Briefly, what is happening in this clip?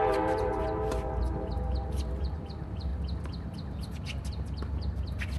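Train horn sounding in four steady blasts, long, long, short, long, the pattern of a railroad grade-crossing signal.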